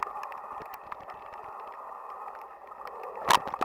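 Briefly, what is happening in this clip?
Mountain bike descending a rough, wet dirt trail, heard through an onboard action camera's muffled microphone: a steady rushing of wind and tyres with frequent sharp knocks and rattles as the bike hits bumps.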